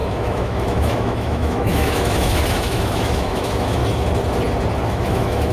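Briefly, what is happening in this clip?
A city bus driving, heard from inside the passenger cabin: a steady low engine and road rumble with rattles from the fittings.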